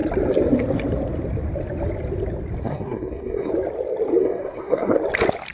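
Muffled rushing and gurgling of river water heard underwater through a GoPro's waterproof housing, a dense low rumble. Near the end there is a brief splash-like burst, and then the sound drops away sharply.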